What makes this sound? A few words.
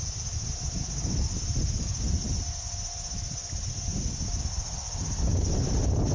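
insects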